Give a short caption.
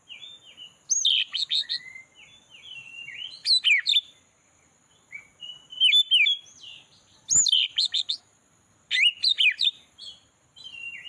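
Black-breasted oriental magpie-robin singing.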